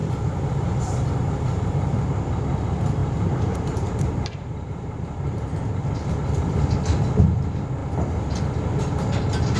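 A crane's engine running steadily, a low rumble, as it hoists and lowers a steeple, with occasional light clicks and knocks over it.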